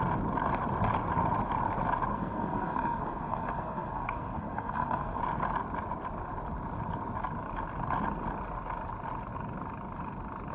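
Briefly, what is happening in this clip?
Mountain bike rolling along a wet gravel and dirt road.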